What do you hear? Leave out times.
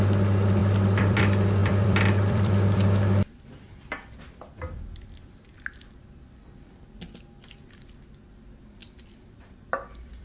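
A wooden spoon knocks and scrapes in a stainless steel frying pan of simmering tofu stew on a gas burner, over a steady low hum.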